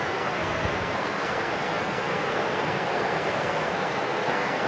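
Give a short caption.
A mountain river rushing steadily, a constant even wash of water noise, with a few brief low buffets of wind on the microphone.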